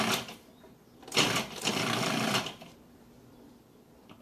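Small food processor pulsed in short runs: one run stops just after the start and a second runs for about a second and a half. It is cutting small pieces of butter into flour for pastry dough.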